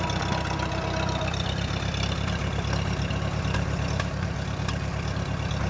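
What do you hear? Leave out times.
Old farm tractor's engine running steadily at low speed as the tractor is driven slowly along.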